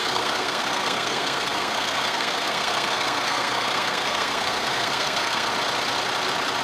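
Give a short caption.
MAN bus diesel engine idling steadily, heard close at the open engine bay with its accessory belts and pulleys turning.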